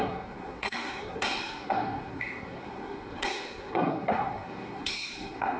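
Heavy meat cleaver chopping a mutton leg through meat and bone on a round wooden chopping block: about ten sharp chops at an uneven pace, each with a brief ring.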